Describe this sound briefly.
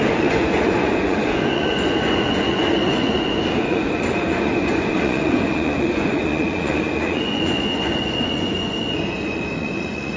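R160 subway train pulling into an underground station and slowing: a steady rumble of wheels on rail.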